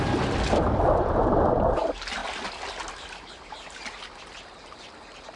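Heavy water splashing and churning that stops abruptly about two seconds in, leaving quieter trickling and dripping water.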